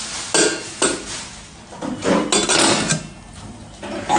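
Metal clinks and clanks of a Pigeon stainless steel pressure cooker's lid being fitted and closed. There are two sharp clinks about half a second and a second in, and a louder cluster of clanks in the middle.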